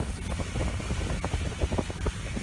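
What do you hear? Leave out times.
John Deere 9400 four-wheel-drive tractor's Cummins diesel engine running steadily under load as it pulls a wide harrow, a low drone. Many irregular crackles and knocks sound over it.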